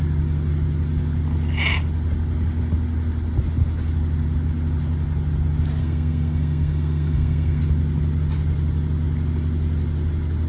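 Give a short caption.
Domestic cat purring steadily while being stroked on the head, a continuous low rumble.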